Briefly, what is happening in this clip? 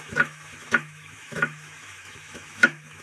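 Chef's knife chopping an onion on a wooden cutting board.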